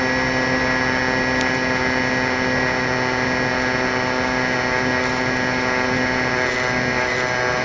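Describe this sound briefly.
Electric motor and propeller of an EP Falcon 3 radio-controlled model plane, heard close up from a camera on board, running at a steady high whine with air rushing past.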